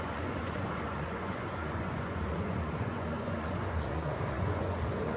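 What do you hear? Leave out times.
Liliput model trains running on the track.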